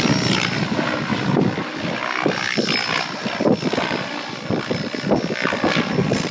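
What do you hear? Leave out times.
Electric 800-size RC helicopter (Mikado Logo XXtreme 800) flying aerobatics: the rotor noise rises and falls in pitch and loudness as it swoops and changes direction, over a steady high motor whine. Gusts of wind buffet the microphone in frequent sharp bumps.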